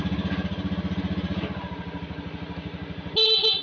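Honda Scoopy's single-cylinder scooter engine idling with an even rapid pulse. Near the end its electric horn gives two short honks that stay loud, which the owner takes to mean the battery is not behind the weak starter.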